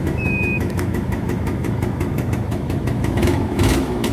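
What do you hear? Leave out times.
Suzuki Satria motorcycle engine running at idle.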